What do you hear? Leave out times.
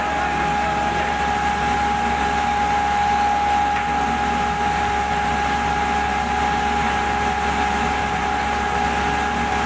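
Blower of a foundry's fuel-fired crucible furnaces running, a steady drone with a constant high whine and no breaks.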